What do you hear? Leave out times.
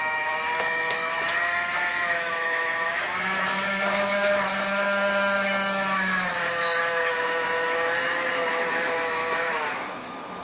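RC model excavator's motor and gearing whining as the upper body spins round.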